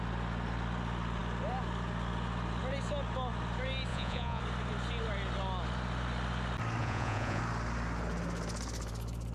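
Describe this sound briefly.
Deutz D 6006 tractor's air-cooled four-cylinder diesel running steadily under way, with the PTO engaged driving a Vicon seed spreader.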